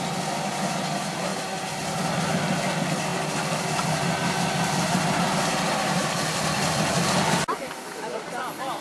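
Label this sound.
jeep engine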